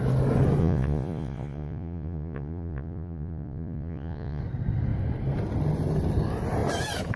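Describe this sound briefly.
Traxxas Rustler 4x4 electric RC truck driving hard across gravel, its motor whining and tyres crunching on the loose stones.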